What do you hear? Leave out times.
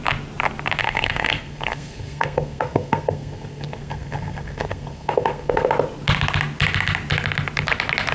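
Typing on a GMK67 mechanical keyboard with KTT Kang White linear switches, GMK Noel clone keycaps, Krytox 205g0-lubed plate-mount stabilizers, case foam and a three-layer tempest tape mod. Keystrokes come in bursts.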